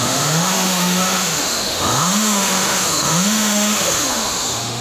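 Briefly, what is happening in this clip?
Chainsaw cutting up fallen tree branches.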